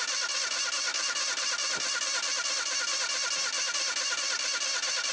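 A starter motor cranks a pickup truck's engine steadily in a fast, even rhythm, trying to start it on wood gas from a homemade gasifier with no gasoline in it; the engine does not catch.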